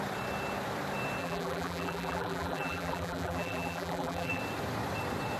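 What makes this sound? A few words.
reversing alarm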